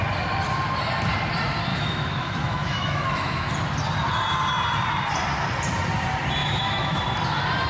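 Volleyballs being struck and bouncing on the gym floor, a run of sharp irregular thumps, over a steady echoing hubbub of voices in a large hall.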